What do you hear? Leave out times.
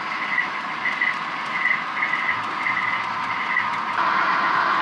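HO scale model freight train rolling along the track.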